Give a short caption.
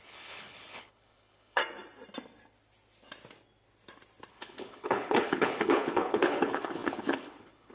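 Potato slices and flour being shaken by hand in a lidded metal bowl.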